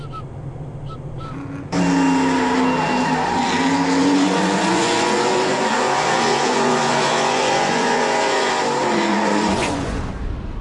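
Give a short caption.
A stock race car's engine and squealing tyres as it skids and turns, heard in several loud edited stretches that start and stop abruptly.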